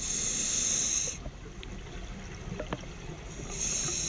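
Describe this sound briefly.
Scuba diver breathing through a regulator underwater.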